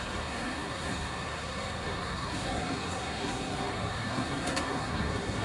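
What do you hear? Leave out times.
Wahl Magic Clip hair clipper running with a steady buzz while cutting a taper along the side of the head above the ear.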